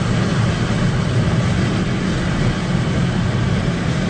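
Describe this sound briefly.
Car noise from inside the cabin while driving.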